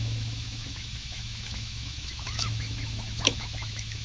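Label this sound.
duck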